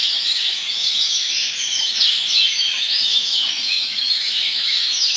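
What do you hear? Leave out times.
Many caged Yorkshire canaries chirping and singing together in a dense, unbroken high chorus.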